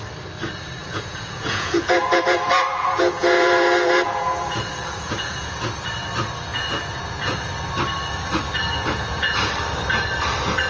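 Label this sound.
steam locomotive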